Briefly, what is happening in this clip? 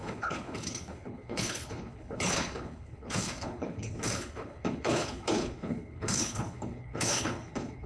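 Socket ratchet wrench with an extension clicking as bolts are tightened down, in several runs of rapid clicks with short pauses between.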